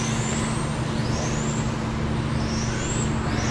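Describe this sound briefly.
High whines of 1/10-scale electric RC touring cars, their brushless motors and gears rising in pitch as the cars accelerate and falling as they brake, several times in turn. Under them is a steady low hum.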